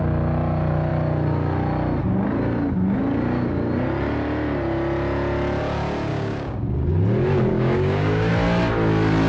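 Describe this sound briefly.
Engine of a custom Chevrolet C10 pickup held at high revs through a burnout, the rear tyres spinning and squealing.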